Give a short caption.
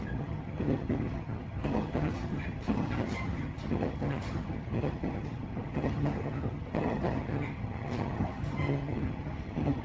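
Cabin running sound of a KiHa 110 series diesel railcar under way: its DMF14HZ diesel engine drones.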